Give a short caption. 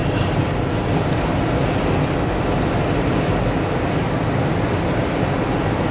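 A car driving at highway speed, heard from inside the cabin as a steady road noise.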